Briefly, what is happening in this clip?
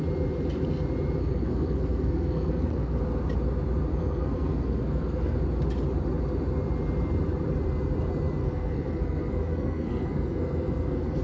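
Airbus A320 cabin noise in flight, heard from a window seat beside the engine during descent: a steady, deep drone of jet engines and rushing air, with a faint steady high whine above it.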